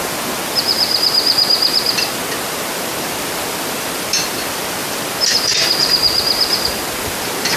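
A small songbird singing a fast, high trill of about ten notes a second, twice, each trill lasting about a second and a half. A sharp click comes just as the second trill begins, with a couple of fainter clicks in between.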